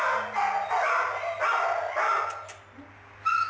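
A dog barking, about eight sharp barks at roughly two a second, with a short pause about three seconds in.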